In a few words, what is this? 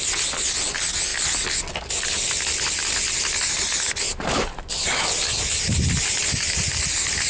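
spray can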